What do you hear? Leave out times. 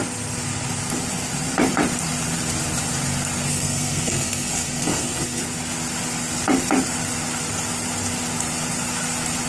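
Cuttlefish pieces sizzling steadily as they stir-fry in an earthenware clay pot, being cooked down until their moisture is driven off. A wooden spatula stirs them and gives sharp knocks against the pot.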